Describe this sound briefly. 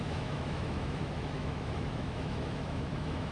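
Chao Phraya Express Boat under way: the engine runs with a steady low hum under a constant rush of water along the hull, and wind buffets the microphone.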